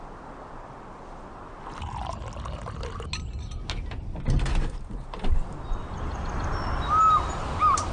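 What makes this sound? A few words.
water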